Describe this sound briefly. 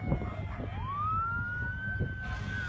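A siren wailing in a slow rise and fall: the pitch climbs quickly, holds briefly.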